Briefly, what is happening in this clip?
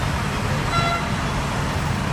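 Hong Kong double-decker tram running along its tracks, heard from the upper deck: a steady low rumble of motor and wheels on rail.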